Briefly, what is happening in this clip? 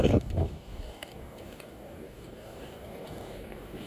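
Wind buffeting the microphone in irregular gusts over the steady rush of a shallow river.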